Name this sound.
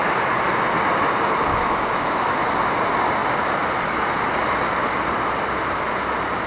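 rain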